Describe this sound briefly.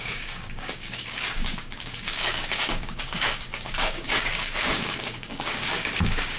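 Foil wrappers of Donruss soccer trading card packs crinkling and crackling as the packs are handled and opened by hand. A few soft low thumps come in now and then.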